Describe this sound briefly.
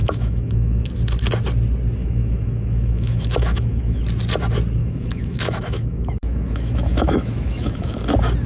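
Kitchen knife slicing green chillies on a wooden cutting board.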